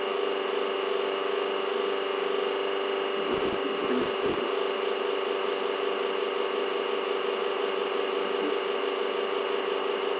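Steady background hum with several fixed tones over a hiss, with a few faint clicks about three and a half seconds in.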